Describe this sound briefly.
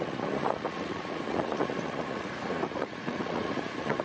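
Steady drone of the fire engines' motors running, mixed with wind noise buffeting the microphone.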